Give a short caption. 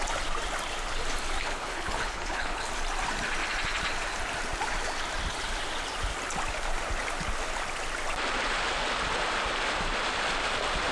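Fast-flowing water of a river swollen by spring flood, a steady rushing hiss.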